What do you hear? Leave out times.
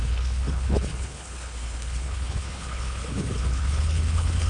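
Wind buffeting the microphone as a fluctuating low rumble, mixed with 4x4 vehicles running slowly along a wet, puddled dirt track.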